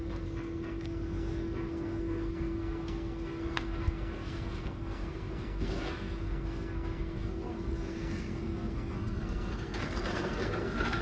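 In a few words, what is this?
machine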